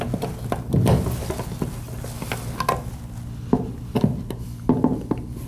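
Plastic outlet cover plate being fitted over a wall receptacle and its screw started with a screwdriver: a scatter of small light clicks and taps, the loudest a little over half a second in.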